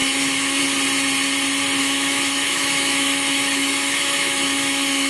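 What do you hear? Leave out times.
Countertop blender with a glass jar running at a steady pitch, liquefying spinach leaves, apple and almonds into a green juice: an even motor whine with a hiss.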